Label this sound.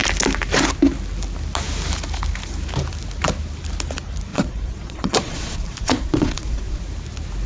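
slime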